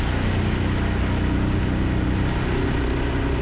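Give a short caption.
Honda Super Cub C125's air-cooled single-cylinder 125 cc four-stroke engine and exhaust running steadily while riding, its note shifting a few times.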